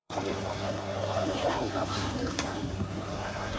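Busy outdoor market ambience: people talking in the background over a steady low hum of road traffic, with a single sharp click about two and a half seconds in.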